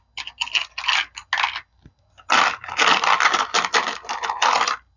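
Loose metal screws clattering in clear plastic parts organizers as they are handled, with small plastic clicks: a scatter of short clicks, then a denser rattling from about two and a half seconds in until shortly before the end.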